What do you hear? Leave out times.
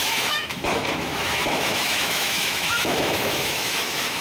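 Steady, loud hissing, like a Diwali firework fountain (anar) spraying sparks.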